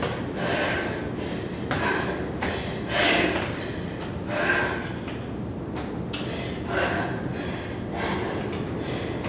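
A woman breathing hard between jumps in a bodyweight HIIT set: forceful, breathy exhales every second or two, with a few soft thumps of feet landing on the mat.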